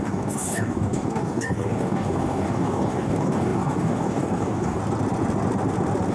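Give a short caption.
An old single-cylinder stationary farm engine (hatsudoki) running steadily with fast, even firing beats. It is smoking heavily, a sign of the poor maintenance that its operator names.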